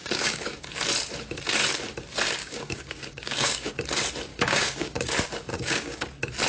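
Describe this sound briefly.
Slime being squeezed and kneaded by hand, giving a fast, irregular run of sticky crackles, pops and squelches as air pockets burst.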